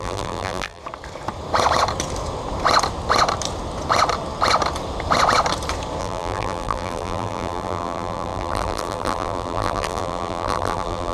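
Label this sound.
footsteps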